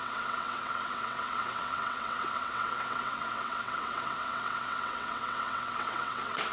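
Steady low electrical hum and hiss of room tone, with two small clicks near the end.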